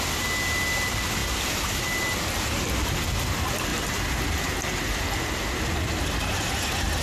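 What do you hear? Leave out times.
Traxxas TRX4M 1/18-scale RC crawler driving slowly through shallow wet mud: a steady wet, trickling wash from the tyres churning the mud and water, with a faint high whine that comes and goes.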